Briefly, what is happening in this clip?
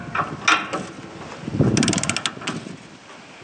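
Blade-tension T-handle on a Woodland Mills HM126 bandsaw mill being cranked by hand to tighten the band blade. Scattered sharp metallic clicks.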